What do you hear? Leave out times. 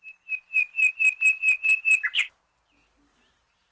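A songbird singing in five separate phrases of quick repeated notes and trills.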